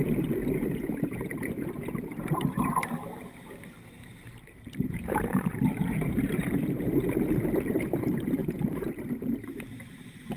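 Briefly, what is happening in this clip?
Scuba diver's regulator exhaust heard underwater.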